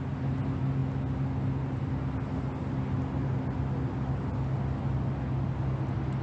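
A motor running steadily: a constant low hum with a fainter, higher tone above it, over an even rushing noise.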